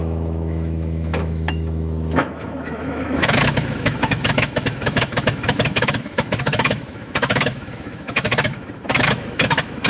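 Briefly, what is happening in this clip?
1950 Oliver Cletrac crawler tractor's engine starting rough.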